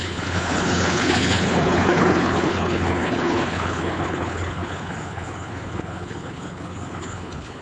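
A motor vehicle passing, its engine and tyre noise swelling to the loudest point about one and a half seconds in and then slowly fading, over a steady low engine hum.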